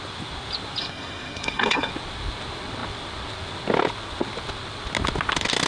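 Workshop handling noise: a single knock about two seconds in and another about four seconds in, then a quick clattering run of clicks and knocks near the end, as parts are handled and fitted.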